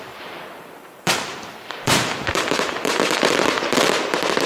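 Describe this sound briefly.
Aerial firework shells bursting overhead.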